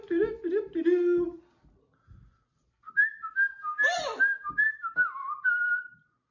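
A short run of low hummed or sung notes, then after a pause a whistled tune of several held notes stepping up and down, with one brief harsher sweep in the middle of the whistling.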